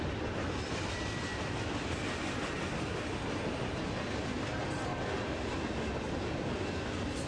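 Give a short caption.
Freight cars of a CN train, tank cars and covered hoppers, rolling past close by: a steady loud roar of steel wheels on rail, with clickety-clack over the rail joints and a few short faint wheel squeals.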